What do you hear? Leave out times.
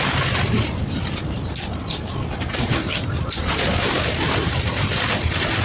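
Black plastic bag rustling and crinkling faintly as it is handled and untied, with a few sharp crackles.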